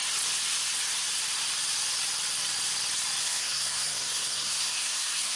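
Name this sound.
engine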